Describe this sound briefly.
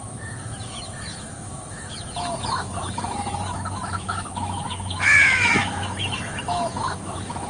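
Wetland birds calling.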